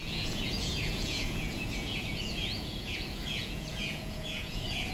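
Dawn chorus of many small birds: dense, overlapping short chirps and quick falling call notes, over a low background rumble.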